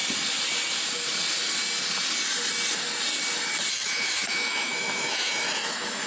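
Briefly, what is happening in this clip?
Bissell Featherweight corded stick vacuum switched on and running steadily while vacuuming carpet.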